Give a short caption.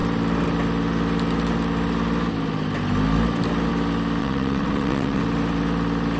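Timberjack log skidder's diesel engine running steadily while its winch drags logs in on the cable.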